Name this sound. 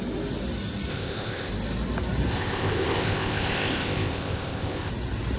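wind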